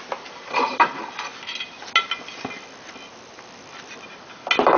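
Metal clinks and knocks as the bottom cover (sump) of a Briggs & Stratton mower engine is worked loose and lifted off, with a loud clatter of metal parts near the end.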